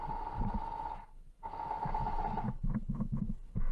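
A person breathing close to the microphone: two long breaths, each about a second and a half, with a slight whistle in them, and light knocks from the rifle being handled.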